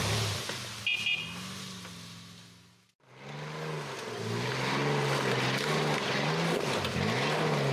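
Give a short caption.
An off-road 4x4's engine working hard under load on a climb, its revs swinging up and down over and over.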